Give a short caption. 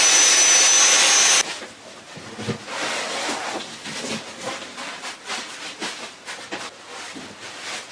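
Handheld power tool running with a vacuum dust-extraction hose attached: a steady loud rush of motor and suction noise.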